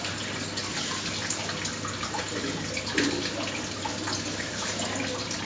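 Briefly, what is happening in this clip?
A steady hiss of kitchen background noise with a few faint soft knocks and clicks.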